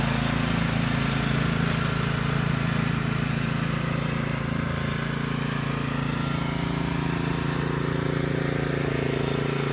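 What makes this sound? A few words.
lawn mower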